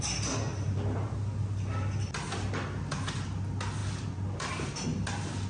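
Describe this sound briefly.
Steady low hum of bakery machinery.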